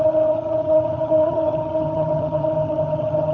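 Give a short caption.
A steady, sustained tone with overtones, holding one pitch throughout with only slight wobbles.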